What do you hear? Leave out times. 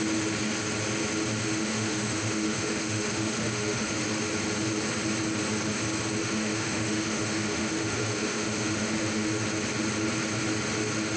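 Hot air rework station blowing on a circuit board.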